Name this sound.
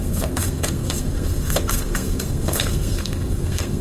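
playing cards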